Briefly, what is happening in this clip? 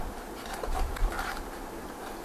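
Cardboard window box and its plastic inner tray being handled and slid apart, with a few sharp clicks and rustles of packaging.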